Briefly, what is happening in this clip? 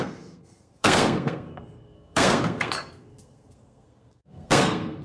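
A rubber mallet strikes a plastic driver set in a 12-valve Cummins vacuum pump housing, knocking out the old seal. There are six blows at uneven intervals, the third one lighter, and each leaves a short ringing decay.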